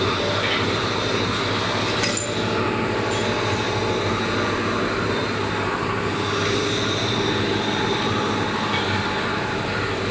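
Belt-driven, air-cooled piston air compressors running on a factory test bench: a steady hum and mechanical clatter, with a brief knock about two seconds in.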